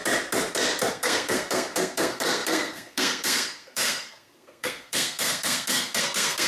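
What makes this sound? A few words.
hammer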